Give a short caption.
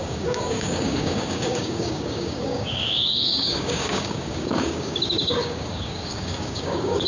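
Songbirds singing.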